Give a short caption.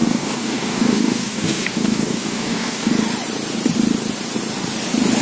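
Tabby cat purring faintly while being stroked on the head.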